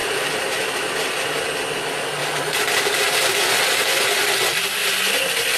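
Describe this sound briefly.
Personal blender blending a smoothie of banana, apple, oat milk and a few ice cubes.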